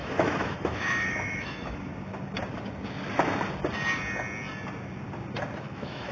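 Automatic aluminium hinge cutting and drilling machine running: a steady motor hum with sharp metallic knocks at irregular intervals from its moving parts.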